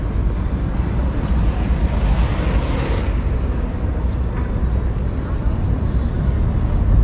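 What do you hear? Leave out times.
City street traffic noise heard while walking beside a road.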